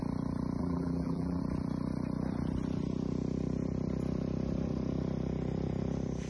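A motorcycle engine running steadily under way, a constant low drone that cuts off shortly before the end.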